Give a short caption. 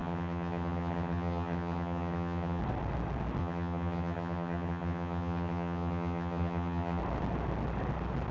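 Steady low rumble and even rushing noise from a car ferry's engines and machinery as the ship berths slowly alongside the quay.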